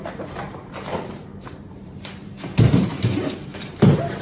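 Cardboard packaging handled with faint rustling, then two dull thumps about three and four seconds in as a large cardboard box is lifted and carried.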